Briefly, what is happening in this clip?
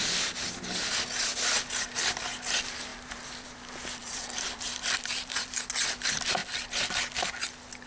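A cleaver cutting through raw chicken on a wooden cutting board, the blade rubbing and scraping over the meat and the wood. Several sharp knocks come as the blade strikes the board.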